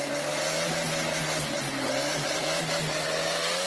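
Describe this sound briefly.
Tractor's turbocharged Volvo engine revving hard over and over, its pitch climbing and dropping with each rev. It comes in several spliced runs that break off suddenly.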